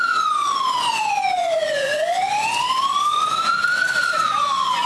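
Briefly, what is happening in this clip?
Fire engine's wailing siren.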